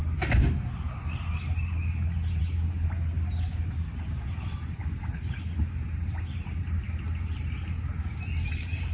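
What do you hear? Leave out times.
Insects trilling steadily at one high pitch over a low rumble, with a few sharp knocks.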